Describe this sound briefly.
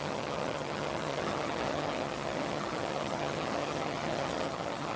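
Waterfall pouring: a steady, unbroken rush of falling water.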